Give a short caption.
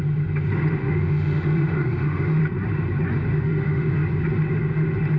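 Stock car racing engine heard from inside the cockpit, running loud and steady at racing speed, with only slight rises and dips in pitch.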